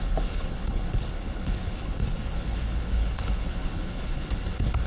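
Scattered single keystrokes on a computer keyboard, about eight separate clicks, with three in quick succession near the end, over a low steady hum.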